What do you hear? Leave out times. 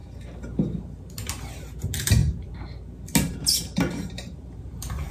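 Light, scattered handling sounds of tape and paper being worked around a stainless steel jar on a tabletop.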